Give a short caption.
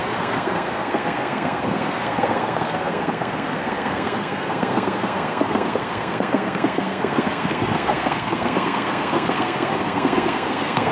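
Jet airliner engines giving a loud, steady rush as a twin-engine widebody climbs away after takeoff.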